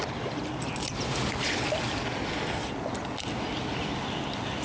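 Water lapping and sloshing against the shore edge, with two sharp clicks about a second in and again past the middle.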